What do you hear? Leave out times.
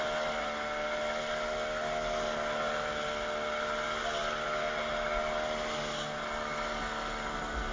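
Fishing boat's motor running steadily at speed.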